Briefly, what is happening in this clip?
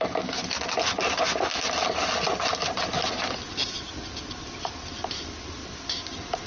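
A knife whittling a small piece of wood by hand: quick scraping and clicking strokes.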